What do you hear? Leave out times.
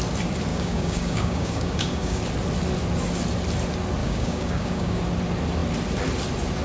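A steady low mechanical hum throughout, with faint crunches now and then from fried chicken being chewed.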